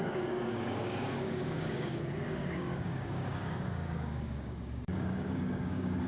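A pack of street stock race cars running around a dirt oval, their engines loud and overlapping. The sound breaks off abruptly for an instant a little over four and a half seconds in and picks up again.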